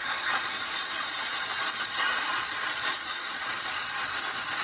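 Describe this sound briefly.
A steady, loud hiss of gas or air rushing under pressure, starting abruptly.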